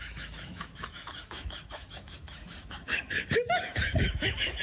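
Laughter: a rapid run of short, repeated chuckles that grows louder about three seconds in.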